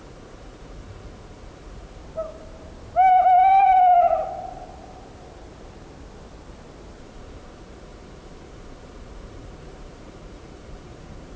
Unnamed Road, Colombier, France - tawny owl singing
Lonely Tawny owl singing in the night. The weather is cloudy, temp 8-10 C°, Gentle breeze on the treetop and on the montain slope. About 50m from me. A place with a narow valley with less noise pollution (beside airplanes!)
Recording Gear : 2 AT4021 in ORTF, Sound Device Mix pre 6. + 3db, 80hz lowcut filter
20 April 2019, 22:30